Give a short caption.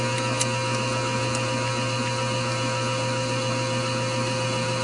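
Steady electrical hum with a constant low drone and a higher steady tone, unchanging throughout.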